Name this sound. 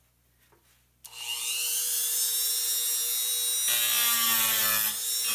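rotary tool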